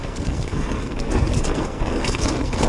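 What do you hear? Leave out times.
Trek Remedy full-suspension mountain bike descending a rough dirt trail: tyres knocking over rocks and roots, with the chain and frame rattling in a quick run of clicks and clatters over a low wind rumble on the camera microphone.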